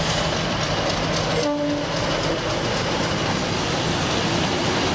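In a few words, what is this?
diesel locomotive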